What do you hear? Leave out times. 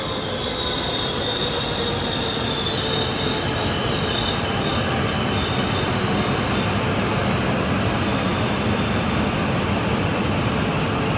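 E5-series Shinkansen bullet train passing at high speed along the platform track.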